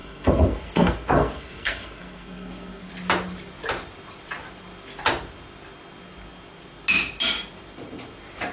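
Kitchen cookware clattering: a pot lid and utensils clink and knock against pots in about ten separate strikes, the loudest pair near the end.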